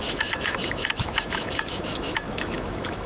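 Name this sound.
insects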